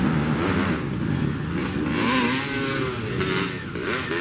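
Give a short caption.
Dirt bike engines revving hard and unevenly, pitch rising and falling, as they labour up a steep hill climb.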